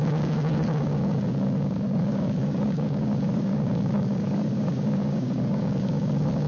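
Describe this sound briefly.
Gluhareff G8-2 propane pressure jet engine lighting and coming up to power.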